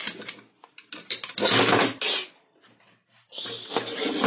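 Plastic Lego bricks clicking and clattering as hands pull apart and handle a small Lego helicopter model, with a sharp click at the start and the loudest clatter about one and a half seconds in.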